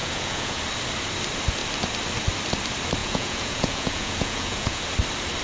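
Steady background hiss with faint, irregular light ticks of a stylus tapping on a tablet screen while handwriting, about a dozen spread through the second half.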